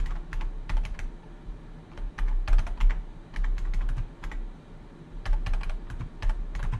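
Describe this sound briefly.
Typing on a computer keyboard: quick bursts of key clicks with short pauses between them, over a steady low hum.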